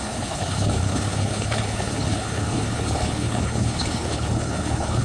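A steady low engine hum, like a motor idling, with a few faint scattered clicks.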